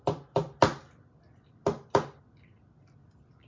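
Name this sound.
card toploader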